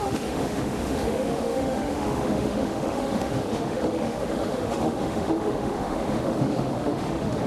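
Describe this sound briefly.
Interior of a former Tokyo Marunouchi Line subway car running on Buenos Aires Line B: a steady rumble of wheels on rail with faint rail-joint clicks and a whining tone that drifts slightly in pitch.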